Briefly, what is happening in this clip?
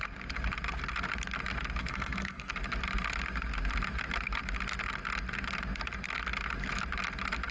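Triumph Tiger 955i's three-cylinder engine running at a steady cruising speed, with heavy wind rumble on the microphone and tyres on gravel.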